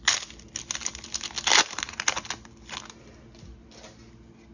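A foil trading-card pack being torn open and its wrapper crinkled, a quick run of sharp crackles for about three seconds, loudest around the middle, then only faint rustling.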